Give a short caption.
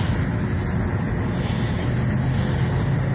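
Steady low hum with a faint high hiss, with no distinct events.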